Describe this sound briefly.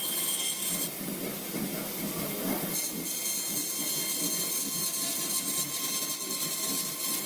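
Vertical bandsaw running, its blade cutting slowly through a small wooden board: a steady mechanical hiss with a thin constant hum.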